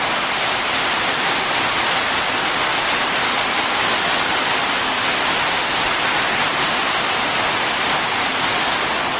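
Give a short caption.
Heavy tropical downpour: a loud, steady hiss of rain pouring onto trees, roofs and the yard, unbroken throughout.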